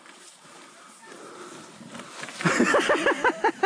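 A person laughing loudly in a rapid run of rising-and-falling "ha"s, about seven a second, starting about two-thirds of the way in after quiet noise.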